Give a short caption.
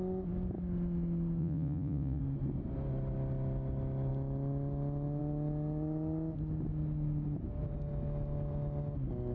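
Kawasaki Z900's inline-four engine through a LeoVince LV10 slip-on exhaust, heard on board while riding: a deep, bassy exhaust note that climbs slowly in pitch and drops back sharply several times.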